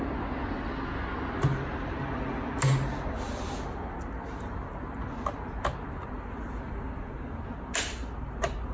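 Sharp clicks and knocks from a laptop and a plastic card being handled on a desk as the card is worked into the gap around the laptop's back panel. There are about six short clicks, the loudest about two and a half seconds in and another strong one near the end, over a steady low background hum.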